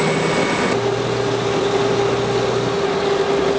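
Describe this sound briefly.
AAV7 amphibious assault vehicle's engine running steadily as the vehicle drives through the water, a constant hum over lower tones that shift up and down.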